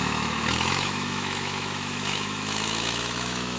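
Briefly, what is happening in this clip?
Farmtrac 60 tractor's diesel engine pulling a rotavator through waterlogged mud.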